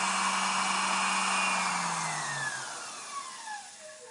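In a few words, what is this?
spindle motor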